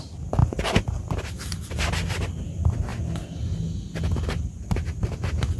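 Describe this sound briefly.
Stylus strokes on a tablet, light tapping and scratching as a word is handwritten, over a low steady hum.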